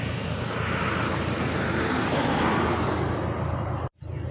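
Steady low drone of an engine running, with a rushing noise over it, unbroken except for an instant's dropout about four seconds in.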